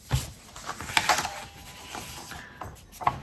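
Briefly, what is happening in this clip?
Paper rustling as a folded stack of paper is lined up on a sliding-blade paper trimmer.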